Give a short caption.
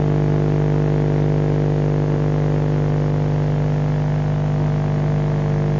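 Steady electrical mains hum, a buzz with a stack of fixed overtones that does not change at all.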